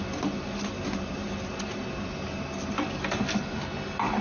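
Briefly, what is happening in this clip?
Irregular light clicks and taps of a cable's connector plug being fitted into a socket on a machine's front panel and the cable being handled.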